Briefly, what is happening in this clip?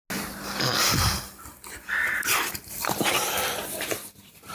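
A dog making a few short sounds among irregular knocks and rustles.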